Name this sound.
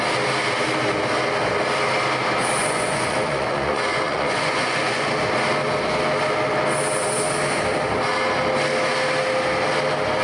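noise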